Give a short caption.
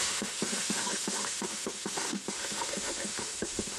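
A wooden stick stirring flour into hot water in an old electric deep fryer's metal pot, knocking against the pot in light, irregular taps. Under the taps the heating water sizzles faintly.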